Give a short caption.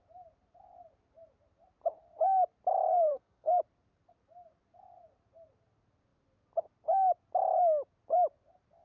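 Spotted dove cooing.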